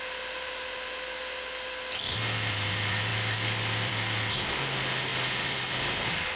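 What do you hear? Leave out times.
Homemade band sawmill starting up abruptly and running with a steady hum.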